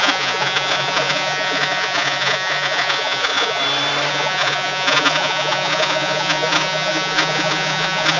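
Small benchtop jointer (planer) running steadily while a weathered piece of driftwood is fed across its spinning cutterhead. The sound starts abruptly at full level: a steady motor hum under a broad shaving noise.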